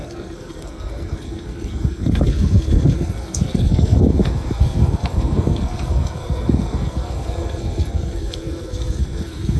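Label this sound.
wind noise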